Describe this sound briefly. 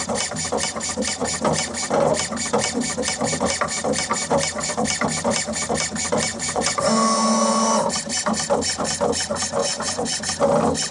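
Roland EGX-350 engraving machine raster-engraving a fountain pen barrel: a fast, steady stream of mechanical ticking as the tool works across the pen.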